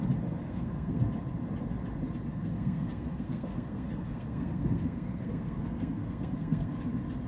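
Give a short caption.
Passenger train in motion heard from inside the carriage: a steady low rumble with faint scattered ticks.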